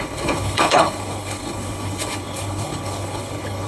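Two quick light knocks on a bamboo cutting board about a second in, as a knife and mushrooms are handled. Then faint scraping and ticks from a knife peeling the skin off a button mushroom cap, over a low steady hum.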